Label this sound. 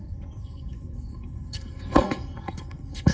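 tennis racket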